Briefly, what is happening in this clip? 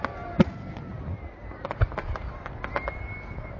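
Aerial fireworks shells bursting overhead with sharp bangs.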